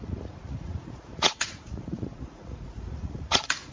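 Airsoft replica AR-15 firing plastic pellets, two single shots about two seconds apart, each a sharp double snap.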